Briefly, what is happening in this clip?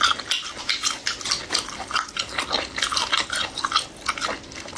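Close-miked eating: wet chewing and lip-smacking.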